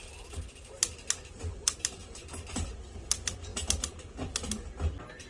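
Bicycle trigger shifter clicking through gears on a Specialized Stumpjumper during derailleur adjustment after a new gear cable and housing: irregular sharp clicks, about two or three a second.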